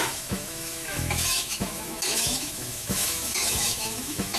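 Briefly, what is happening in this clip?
Metal spatula scraping and clinking against a wok as tempe with chilli and shallots is stir-fried, with a steady sizzle underneath.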